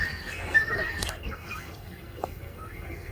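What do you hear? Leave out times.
Birds chirping, with many short repeated calls over an outdoor background.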